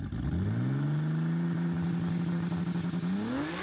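Twin-turbo Vortec 4200 straight-six in a 1974 Datsun 260Z revving up, holding a steady pitch for a couple of seconds, then climbing again near the end.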